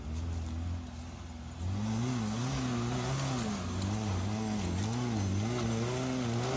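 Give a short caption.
Four-wheel-drive off-road vehicle's engine revving hard as it climbs a steep dirt slope, its pitch rising and falling again and again.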